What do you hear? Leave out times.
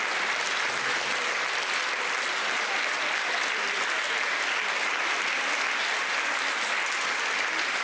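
Audience applauding steadily, a dense, even clapping that does not let up.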